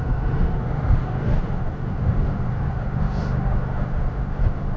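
Yamaha MT-07 with an aftermarket exhaust, its parallel-twin engine running steadily while being ridden, with a continuous low rumble of engine and road noise.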